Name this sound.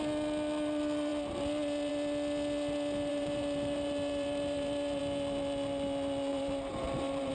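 motorcycle engine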